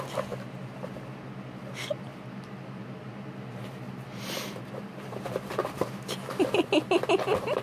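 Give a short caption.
Paper towels rustling and crinkling under a cat's claws and teeth as it paws and bites at the roll.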